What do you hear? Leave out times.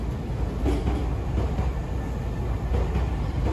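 Nankai 6000 series stainless-steel commuter train pulling out and gathering speed past the platform.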